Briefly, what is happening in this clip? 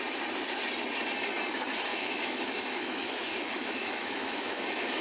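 Passenger coaches of a superfast express train running through a station at speed.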